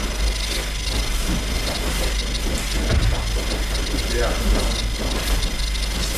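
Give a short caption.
Judo training hall during standing sparring: a steady background of room noise and faint voices.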